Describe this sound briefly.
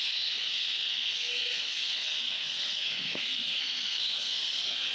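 A steady high hiss with a few faint chirps in it, and a single soft click late on.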